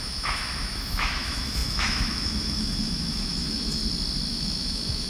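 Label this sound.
insects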